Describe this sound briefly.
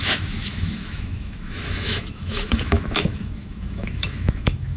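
Irregular light clicks and knocks of metal parts being handled, a brake caliper and a brake hose fitting, over a low steady hum.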